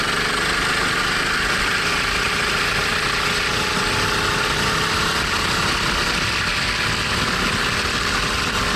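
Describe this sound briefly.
Rental kart engine heard from the driver's seat, running hard under wind noise as the kart laps the track.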